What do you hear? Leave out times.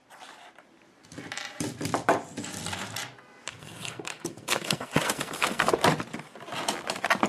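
Crinkling plastic packaging and clicks of plastic toy pieces being handled, in irregular bursts.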